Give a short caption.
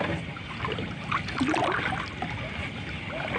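Water splashing and dripping at the side of a small boat as a fishing net is pulled in by hand.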